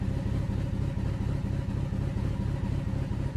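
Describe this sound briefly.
Honda CBR1100XX Blackbird's inline-four engine running steadily on its first start-up after repair work.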